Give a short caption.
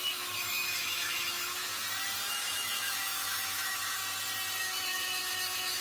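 Die grinder with a ball-shaped mounted grinding stone running at high speed, grinding out the cast-iron inlet port of a classic Mini A-series cylinder head: a steady high whine with the stone rasping on the metal.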